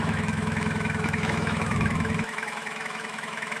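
Engine of an overturned off-road 4x4 running steadily at idle while the vehicle lies on its side, then cutting out abruptly about two and a half seconds in.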